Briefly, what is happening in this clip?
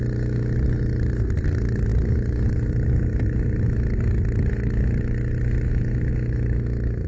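A fire department pickup truck's engine running steadily as the truck drives along a rough dirt track.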